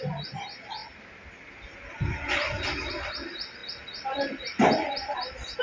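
A bird chirping faintly in the background, a quick run of high chirps at about four or five a second, with a couple of soft bumps.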